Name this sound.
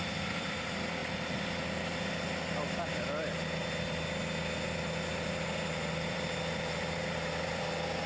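tractor engine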